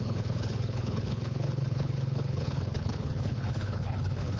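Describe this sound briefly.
Motorcycle engine of a tricycle running steadily while under way, heard from its sidecar, over a steady hiss of rain and wet tyres on the road.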